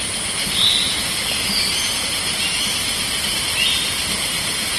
華龍巷, 魚池鄉五城村 - Cicadas cry and Bird sounds
In the woods, Cicadas cry, Bird sounds
Zoom H2n MS+XY
5 May 2016, 15:05